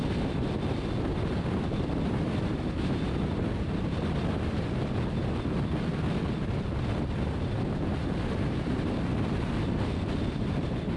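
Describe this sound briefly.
Steady road and wind noise of a car cruising at motorway speed: an even, unbroken rumble of tyres and rushing air, heaviest in the low end.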